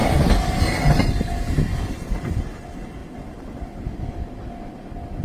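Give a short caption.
Freight train of container wagons passing close by at speed, the wheels clattering over the rail joints.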